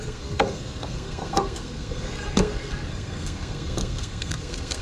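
Metallic clicks of a key and a motorcycle's locking fuel-tank cap being unlocked and flipped open. There are four sharp clicks about a second apart, then a quick run of lighter clicks, over a steady low rumble.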